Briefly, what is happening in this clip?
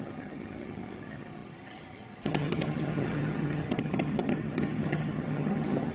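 Aerial fireworks display: a fading rumble.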